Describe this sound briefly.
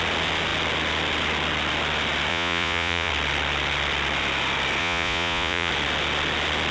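Electric motor and propeller of an RC Super Cub LP plane heard in flight from its onboard camera, a steady whine over a loud, even rush of air.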